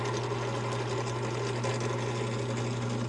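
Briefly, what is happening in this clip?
Drill fitted with an annular cutter starting up and running steadily, cutting thin leather for a new power-lift piston cup.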